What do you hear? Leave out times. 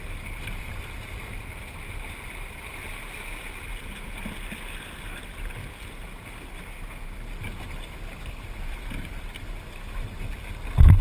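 Water swishing along the hull of a small sailing dinghy.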